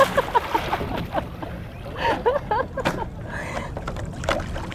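Paddling on a lake: water sloshing against a small paddle craft, with sharp knocks of the paddle on the hull and short squeaky chirps in the first few seconds.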